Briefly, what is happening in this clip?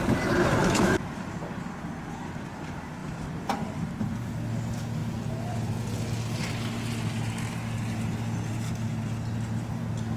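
Seibu Kokubunji Line train rumbling past over a level crossing, wheels on rails, with the crossing's warning bell ringing.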